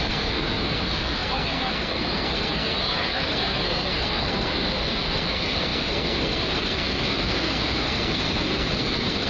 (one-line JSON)
{"title": "橋仔漁村, Beigan Township - Small port", "date": "2014-10-13 17:07:00", "description": "Small port, Sound of the waves, tourists", "latitude": "26.24", "longitude": "119.99", "altitude": "14", "timezone": "Asia/Shanghai"}